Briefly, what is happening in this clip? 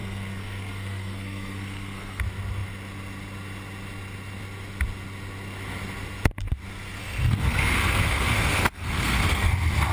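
A light jump plane's engine and propeller drone steadily inside the cabin with the door open, with a few small clicks.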